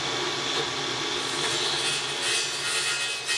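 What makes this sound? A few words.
power tool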